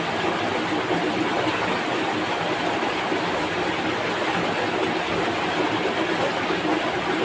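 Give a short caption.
Fast-flowing shallow stream rushing over rocks and through a riffle, a steady unbroken rushing.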